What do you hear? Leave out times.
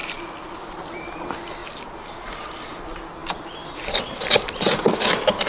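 Knife cutting raw ostrich meat off the bone on a wooden table.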